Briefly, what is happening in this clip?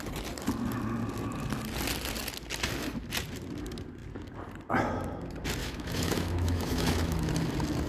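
Rustling and crinkling of crinkly material rubbing against a handheld phone's microphone as it is carried along.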